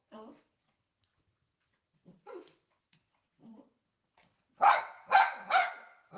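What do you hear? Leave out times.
Small dog barking.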